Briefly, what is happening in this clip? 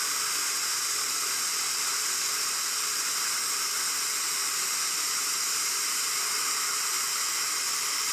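Steady, unbroken hiss of dental treatment at the chair: an Er,Cr:YSGG water laser (Waterlase) running with its air-water spray, together with suction.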